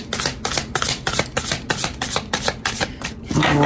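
A deck of oracle cards being shuffled by hand: a quick, irregular run of card flicks and clicks, several a second, with cards slipping out and dropping onto the cards on the table.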